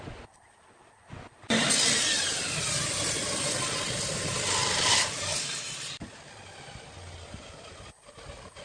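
Table saw cutting through a glued-up segmented pine block: the cut starts suddenly and loudly about two seconds in, its whine dropping in pitch under load, then the saw runs on more quietly until about eight seconds in.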